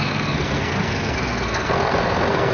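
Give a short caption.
Mercedes-Benz SK 2638 truck's V8 diesel engine running, heard close at the exhaust pipe outlet.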